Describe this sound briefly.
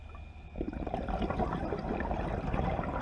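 Scuba diver breathing through a regulator underwater.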